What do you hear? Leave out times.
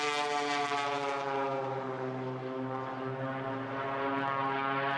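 Cessna A185F Skywagon's six-cylinder piston engine and propeller droning as the plane dives and banks overhead. The pitch creeps upward.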